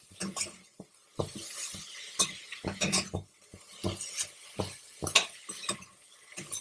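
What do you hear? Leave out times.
Cooking utensil stirring and tossing a fried paneer and vegetable stuffing in a hot pan: irregular scrapes and knocks against the pan over a light sizzle.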